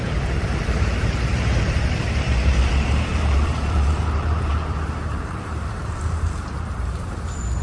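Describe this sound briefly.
A road vehicle passing by.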